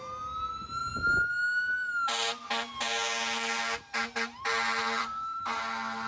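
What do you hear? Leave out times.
Fire engines' air horns and sirens: several long air horn blasts, each a steady chord, alternating with sirens sliding up and down in pitch, with abrupt cuts from one engine to the next.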